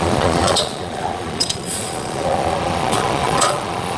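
A few sharp metal clinks from the spare-tire carrier of a Suzuki New Carry pickup as the spare wheel is lowered out of it by hand.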